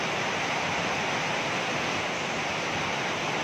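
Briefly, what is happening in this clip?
Heavy tropical downpour: a steady, unbroken rush of rain pouring onto flooded ground and roofs, driven by strong wind.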